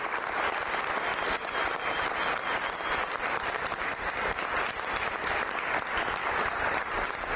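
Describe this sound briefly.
A crowd applauding, many hands clapping at a steady level.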